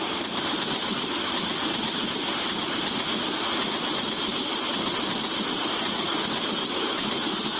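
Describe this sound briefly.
A diesel-electric passenger train passing close by at speed.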